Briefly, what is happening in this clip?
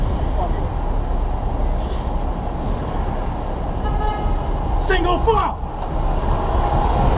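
Heavy city street traffic heard from a bicycle: bus and truck engines running close alongside, with three short hisses of air brakes.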